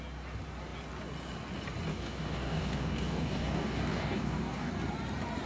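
Outdoor street ambience: a steady low motor hum under distant crowd chatter, growing louder about halfway through.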